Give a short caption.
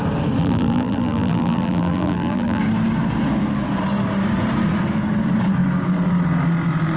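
Engines of several pre-1980 banger racing cars running and revving together on the track, their pitch rising and falling as the drivers accelerate and back off.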